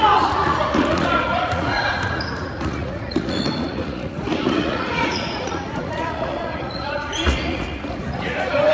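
Basketball dribbling and bouncing on a hardwood gym floor during a youth game, with players' and spectators' voices echoing in the large hall. A referee's whistle starts right at the end.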